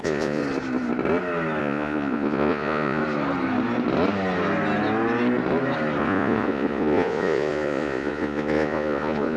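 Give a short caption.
Several vintage racing motorcycle engines revving up and down at once, their pitch rising and falling over and over in overlapping sweeps.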